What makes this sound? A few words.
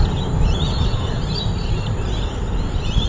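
birds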